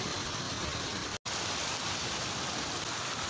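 Water pouring over a low concrete weir: a steady rushing noise that cuts out for an instant about a second in.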